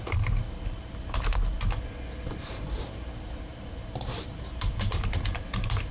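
Typing on a computer keyboard: a few scattered clusters of keystrokes, then a quicker run of keys in the last second and a half.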